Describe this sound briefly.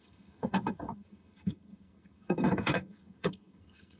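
Scattered knocks, taps and rubbing as a large catfish is handled on the wooden planks of a boat, with a few short louder clusters and a faint steady low hum underneath.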